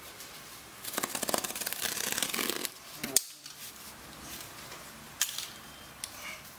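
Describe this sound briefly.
Folding knife slicing through plastic packing tape on a cardboard box: two longer scratchy cuts.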